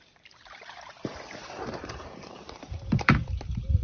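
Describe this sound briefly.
Pool skimmer net sweeping through the water, sloshing and splashing as it scoops up floating plastic eggs and balls, with a few sharp knocks as the hollow plastic toys bump together and against the net's frame.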